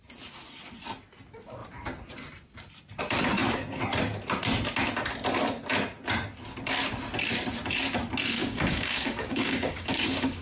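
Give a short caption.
Socket ratchet wrench clicking in fast runs as the bolts of the radiator's upper U-shaped clamp are tightened down.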